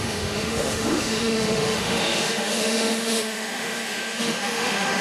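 Several small two-stroke mini motocross bikes running around the track, a steady high engine whine that rises in pitch as a rider opens the throttle, about three seconds in and again near the end.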